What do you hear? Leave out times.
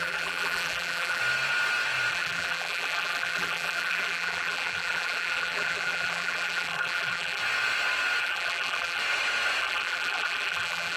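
Precision Matthews PM-727M CNC mill cutting aluminium angle with an end mill under mist coolant.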